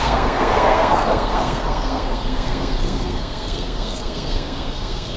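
Straight razor scraping lathered stubble on a man's neck: a faint, scratchy rasp in short strokes.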